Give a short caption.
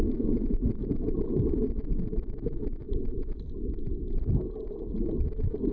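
Muffled, low water noise heard through a camera held underwater, swelling and easing unevenly, with a few faint clicks.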